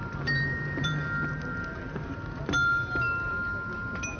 Stadtkern, Essen, Deutschland - essen, willy brandt square, sounding play stones
Am Willy Brandt Platz nahe einer Rolltreppe. Der Klang klingender, hier in den Boden eingelassener Spielsteine. Im Hintergrund Gespräche einer Gruppe Alkoholiker und Verkehrsgeräusche der naheliegenden Straße
At the Willy Brandt Platz nearby a moving staircase. The sound of sounding play stones on the pavement. In the background a group of alcoholics and the traffic noise of the nearby street.
Projekt - Stadtklang//: Hörorte - topographic field recordings and social ambiences
29 March 2014, 15:30